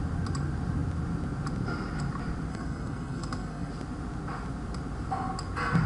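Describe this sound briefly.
Scattered computer mouse clicks, short, sharp and irregular, over a steady low background hum.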